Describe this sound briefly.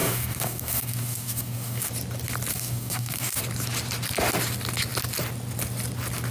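Homemade cardboard-and-tape fidget crinkling and crackling in irregular faint clicks as fingers press its taped bubbles.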